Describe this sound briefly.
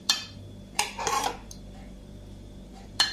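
Metal spoon clinking and scraping against a ceramic plate and a saucepan as thick tomato sauce is spooned out: about five short clinks, two of them drawn out into brief scrapes.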